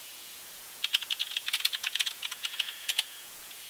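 Computer keyboard typing: a quick run of keystrokes entering a short terminal command, then one sharper key press near the end.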